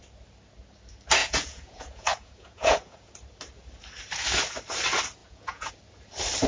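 Clothing rustling in soft bursts as a layer of winter gear is taken off, with a few sharp clicks and bumps from handling.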